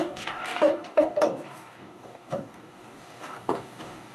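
A muffler being pushed onto an exhaust pipe by hand: a quick run of knocks and clunks over the first second and a half, then a couple of fainter taps.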